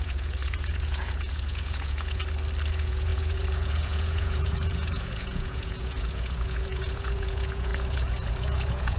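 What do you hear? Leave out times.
Fish frying in a pan on a camping gas burner: a steady sizzle over the low roar of the flame.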